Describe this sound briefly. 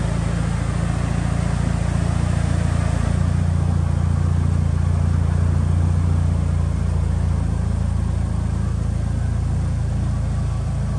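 Mitsubishi Lancer Evolution VIII MR's tuned 4G63 turbocharged inline-four, a G-Force complete engine, idling steadily with a low, even note.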